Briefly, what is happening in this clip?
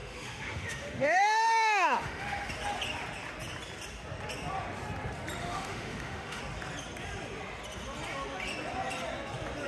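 A basketball bouncing on a hardwood gym floor a few times, over the echoing chatter of spectators in a large gym.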